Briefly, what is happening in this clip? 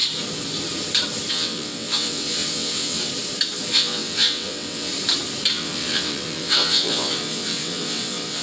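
Flat rice noodles sizzling in a steel wok while a long metal spatula stirs and tosses them, scraping and clanking against the pan.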